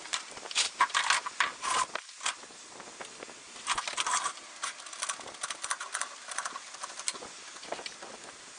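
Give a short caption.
Metal tools and parts clinking and rattling irregularly as they are handled, with some scraping.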